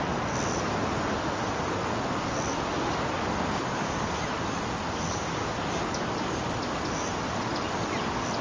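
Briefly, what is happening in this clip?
Outdoor evening ambience.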